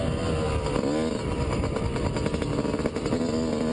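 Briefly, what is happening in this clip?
Yamaha YZ125 dirt bike's 125 cc two-stroke single-cylinder engine under riding load, its pitch rising and falling again and again with the throttle.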